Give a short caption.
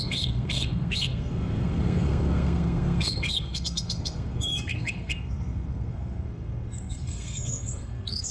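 Orange-headed thrush (anis merah) singing.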